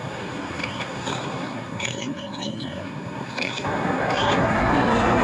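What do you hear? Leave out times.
Gentle surf washing on a shingle beach.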